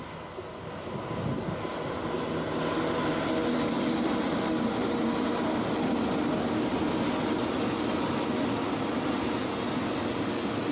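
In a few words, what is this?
freight train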